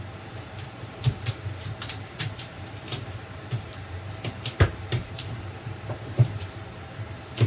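Irregular clicks and taps of a metal pancake flipper worked as a screwdriver against screws in the foam wall panel, with a steady low hum underneath.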